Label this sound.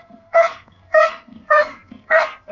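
dog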